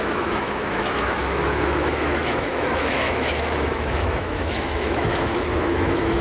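Outdoor street background: a steady low rumble of road traffic, with a faint engine hum that comes in during the second half.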